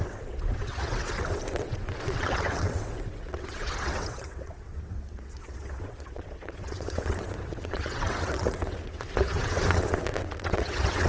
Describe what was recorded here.
hydrophone burried in the sand, under water. and to get more " low atmosphere" I sticked LOM geophone on the shore of the lake...